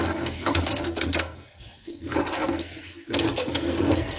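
A flexible drain-unclogging tool scraping and rattling inside a PVC sink drain pipe as it is pushed and worked through, in three bursts full of sharp clicks, clearing the pipe of grease and food residue.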